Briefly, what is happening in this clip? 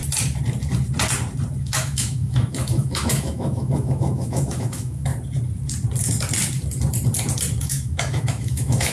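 Plastic backing sheet of a rub-on transfer crinkling and a small stick scratching over it as the transfer is burnished onto a painted plastic egg, in irregular sharp crackles and scratches. A low steady hum runs underneath.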